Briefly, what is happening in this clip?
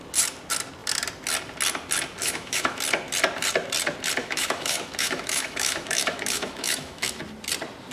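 Hand ratchet wrench clicking as a bolt is screwed down to secure a car's coolant expansion tank.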